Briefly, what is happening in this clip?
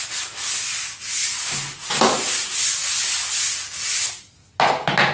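A duster rubbing chalk off a chalkboard in quick back-and-forth strokes.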